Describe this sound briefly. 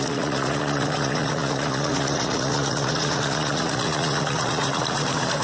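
A steady motor hum, like a pump running, over the even rush of water.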